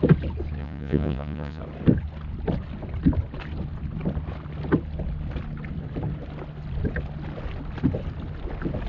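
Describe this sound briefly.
Small waves slapping against the hull of a fishing kayak in irregular knocks, with wind on the microphone.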